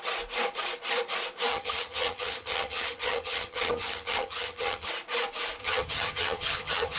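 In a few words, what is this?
hand saw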